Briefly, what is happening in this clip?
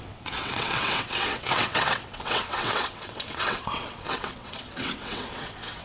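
Serrated bread knife sawing back and forth through a milk bun's crisp vanilla-sugar crust.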